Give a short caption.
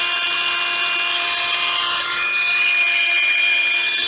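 Hitachi 14.4 V cordless angle grinder running free with no load, a steady high whine with a couple of brief dips in pitch.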